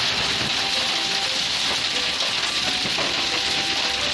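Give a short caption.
Rounded river rock pouring from a wheel loader's bucket into a metal-floored truck bed.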